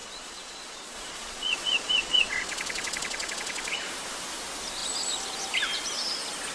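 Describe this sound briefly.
Steady rush of flowing water with many birds calling over it: short chirps and whistles throughout, and several rapid trills.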